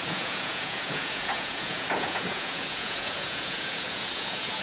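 GWR steam locomotive with steam hissing steadily, and a brief sharp clank about two seconds in.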